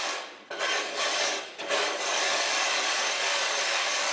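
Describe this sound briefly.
A sharpening stone being rubbed hard on a lapping plate with loose lapping grit.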